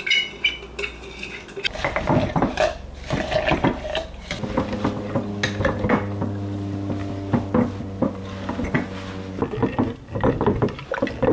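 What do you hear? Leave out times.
Glass jars clinking and knocking as they are handled.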